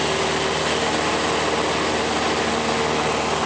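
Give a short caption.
Cessna 172 SkyHawk II's four-cylinder piston engine and propeller running steadily in cruise flight, heard from inside the cabin as an even, unchanging drone.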